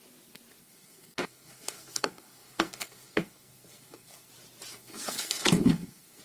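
Light knocks and taps of a cardboard tissue box on papers and a notebook as a cat with the box over its head shuffles on a desk. Near the end there is one longer, louder scraping rustle.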